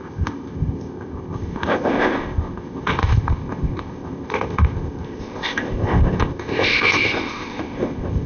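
Plastic shell of an Athearn P42 model locomotive being flexed open and worked onto its chassis by hand: irregular light clicks and taps of plastic with rubbing and handling noise in between.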